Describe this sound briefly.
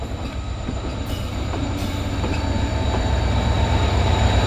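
WDP4D diesel-electric locomotive's 16-cylinder two-stroke EMD engine working under throttle as it hauls a long passenger train away from a stop: a deep, even throb that grows louder as it approaches.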